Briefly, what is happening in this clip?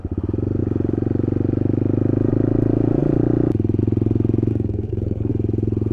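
Motorcycle engine running under way with wind rush.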